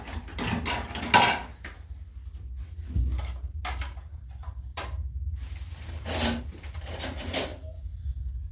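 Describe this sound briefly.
A spoon clinking and scraping against a metal cooking pan, with scattered irregular knocks and rustling as food is taken from the pan.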